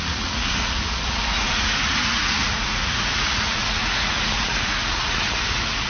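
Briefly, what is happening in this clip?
Steady rain falling, with many small raindrop ticks through an even hiss.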